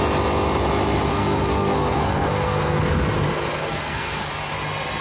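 Ford F-150 pickup engine held at high revs while its front tyres spin in a burnout, a steady engine note with tyre noise; it drops a little about three and a half seconds in.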